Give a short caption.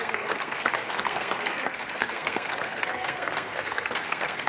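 Audience applauding steadily, dense clapping with a few voices calling out over it.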